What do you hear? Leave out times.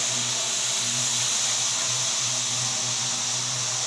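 Electric single-disc floor buffer running on a sanded hardwood floor during the final buffing pass.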